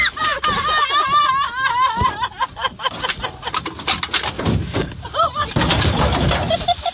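A woman gives a high rising squeal, which breaks into quick, wavering laughter for a couple of seconds. Another short excited cry follows later, with a scatter of knocks and clatter near the end.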